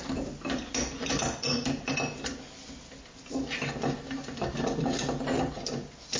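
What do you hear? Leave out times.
Gears and selector mechanism of a 1930 Sunbeam Model 9 three-speed gearbox being jiggled into the gearbox casing by hand: irregular metallic clicks, clinks and knocks as the parts shift against each other and the case.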